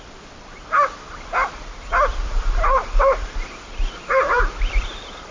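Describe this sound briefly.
Dogs barking at a radio-controlled car they are chasing.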